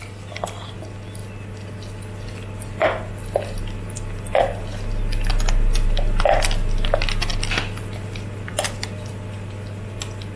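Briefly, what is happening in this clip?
A spatula scrapes thick blueberry yogurt cake batter out of a bowl.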